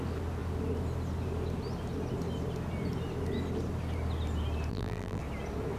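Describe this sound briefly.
Small birds chirping in many short high notes over a steady low hum.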